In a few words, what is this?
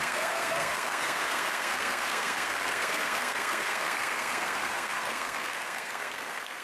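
audience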